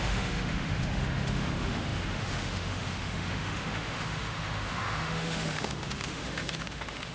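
Off-road vehicle engine running under a steady rushing noise, with a patter of sharp ticks near the end.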